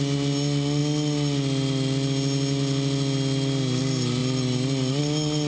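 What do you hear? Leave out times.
Quadcopter's electric motors and propellers buzzing loudly, heard from the craft's own onboard camera.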